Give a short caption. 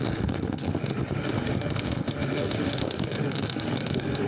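Mountain bike ridden over a dirt woodland trail: steady tyre and drivetrain noise with wind on the microphone, and frequent rattles and knocks as the bike goes over bumps.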